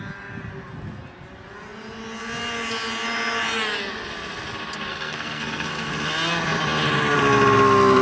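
Snowmobile engine approaching, growing steadily louder; its pitch drops over the last couple of seconds as the sled slows and pulls up close.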